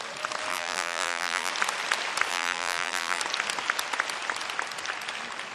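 Audience applauding in a large auditorium: many hands clapping at once. It starts suddenly and thins out near the end.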